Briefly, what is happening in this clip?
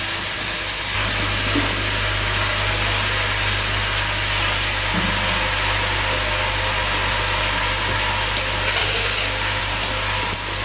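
Automatic pad printing machine and its vibratory bowl feeder running.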